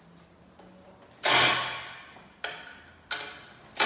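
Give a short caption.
Cordless impact driver running screws into a ceiling fan's metal motor housing in about a dozen short, sharp bursts, each cutting off and ringing away.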